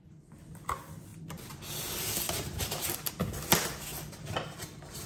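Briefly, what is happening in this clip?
Cardboard microwave box being handled and opened: scraping and rustling of the cardboard, with several sharp knocks and thumps.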